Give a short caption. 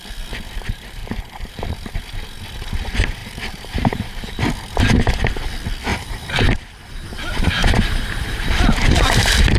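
Giant Trance full-suspension mountain bike ridden fast down a dirt trail: tyres rumbling over the ground with a constant run of irregular knocks and rattles from the bike as it hits roots and bumps.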